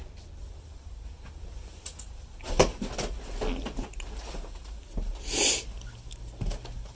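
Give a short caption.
Footsteps crunching and crackling over debris and broken flooring.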